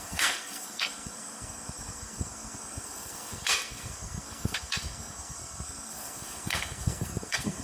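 Kitchen knife cutting through watermelon flesh, its blade tapping the metal tray beneath: several sharp clicks a second or two apart, over soft handling noise.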